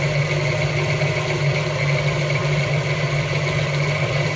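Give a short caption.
Tilt-head electric stand mixer running on high speed, its beater whipping creamed butter, sugar and eggs in a stainless steel bowl: a steady motor hum with a thin high whine over it.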